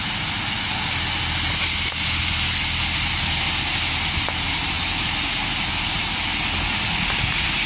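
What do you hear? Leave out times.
Washworld High Velocity touchless car wash spraying the car with high-pressure water, a loud, steady hiss of spray over a low, even hum.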